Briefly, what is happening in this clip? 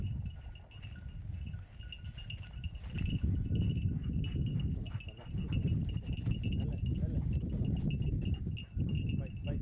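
A hunting dog's collar bell jingling steadily and unevenly as the dog works through the cover.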